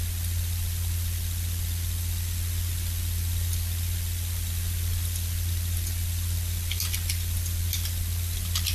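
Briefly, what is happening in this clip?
A steady low electrical hum in the recording.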